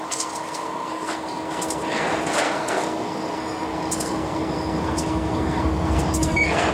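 Inside a diesel locomotive cab: a steady hum over running noise, with scattered sharp clicks and clanks. A low rumble builds about five and a half to six and a half seconds in.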